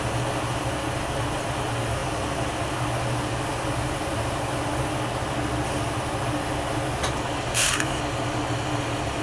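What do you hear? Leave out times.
Bench-mounted glassblowing torch burning with a steady rushing hiss.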